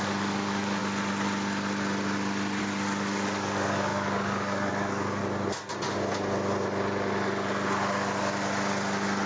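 Small lawn mower engine running steadily at a constant speed, with a brief knock and dip in level about five and a half seconds in.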